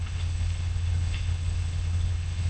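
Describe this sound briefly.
Loud, steady low electrical mains hum picked up in the recording. Faint computer-keyboard clicks come now and then as code is typed.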